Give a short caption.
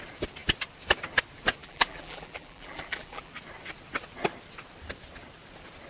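Carving knife shaving short cuts across a birch spoon blank while cutting facets.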